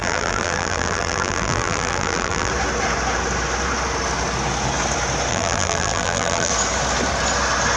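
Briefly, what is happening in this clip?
Foam concrete mixing machine running steadily, a continuous mechanical drone with a low hum.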